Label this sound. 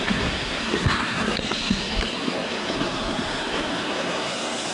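creek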